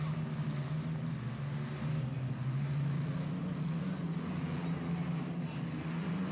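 Compact demolition derby cars' engines running and revving loudly, a continuous drone whose pitch shifts up and down a little.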